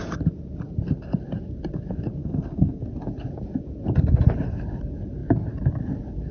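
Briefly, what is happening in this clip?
Muffled low rumbling and rubbing handling noise from a phone microphone inside its case.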